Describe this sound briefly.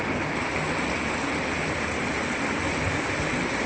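Shallow river flowing over a stony riffle: a steady, even rush and babble of running water.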